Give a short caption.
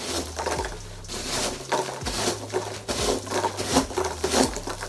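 Biodegradable starch packing peanuts rustling and scraping as hands scoop them out of a box and toss them aside, in a quick, irregular run of short rustles.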